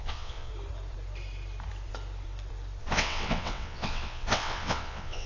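Badminton rally: rackets striking the shuttlecock in sharp hits, fainter ones about one and a half seconds in and louder ones from about two and a half seconds in, with short squeaks of shoes on the court floor and a steady low hum from the hall.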